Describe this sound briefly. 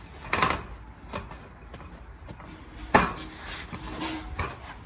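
Paper towel rubbing over a raw pork roast.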